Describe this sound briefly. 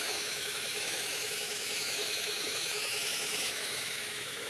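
Steady hiss of compressed air from a body-shop air tool, with a constant hum underneath.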